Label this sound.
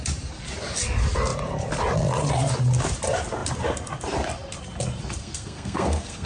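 dog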